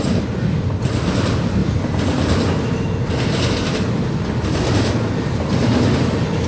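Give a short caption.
Double-stack intermodal freight train rolling past: a steady rumble with a regular clickety-clack of steel wheels over rail joints.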